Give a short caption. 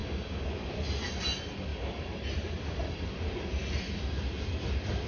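Freight train of open-top hopper cars rolling past: a steady low rumble of steel wheels on rail.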